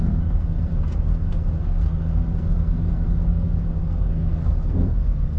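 Motor vehicle driving, its engine and running noise a steady low drone with a held hum and no rise or fall.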